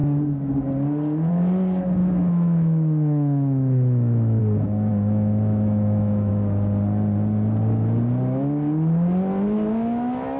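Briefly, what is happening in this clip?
Ferrari F430 Spider's 4.3-litre V8 through a full Capristo exhaust, heard from inside the cabin.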